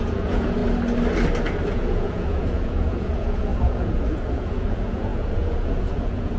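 Steady low rumble inside an airport jet bridge, with suitcase wheels rolling over the floor and the hum of machinery around the aircraft.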